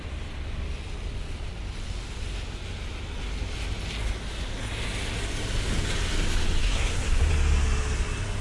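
A double-decker bus passing on a wet road, its tyres hissing on the rain-soaked tarmac, swelling to its loudest a little past halfway, over a steady low traffic rumble.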